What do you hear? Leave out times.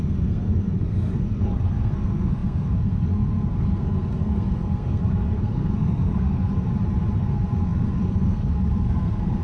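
Boeing 787-9 cabin noise heard from a window seat during the climb after takeoff: a steady, loud low rumble of jet engines and airflow.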